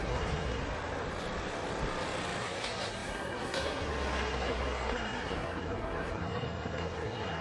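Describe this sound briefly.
Busy street traffic.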